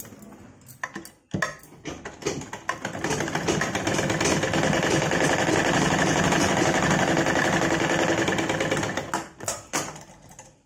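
Domestic sewing machine stitching through cotton fabric. After a few clicks it picks up speed about one and a half seconds in, runs fast and steady, and stops about nine and a half seconds in.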